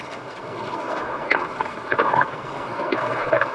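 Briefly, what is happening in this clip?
A cloth rubbed along the handle of a carved olivewood spoon.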